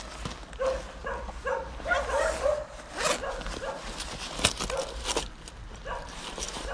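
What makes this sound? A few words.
animal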